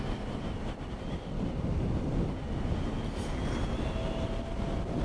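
Riding noise from a Bajaj Pulsar NS200 at road speed: wind rumbling on the rider's microphone over the bike's running single-cylinder engine, steady throughout.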